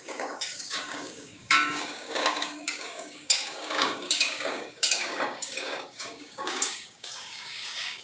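Stainless-steel spatula and perforated skimmer knocking and scraping against a stainless-steel wok as fried wonton-skin sticks are scooped out of the oil, with repeated sharp metal knocks.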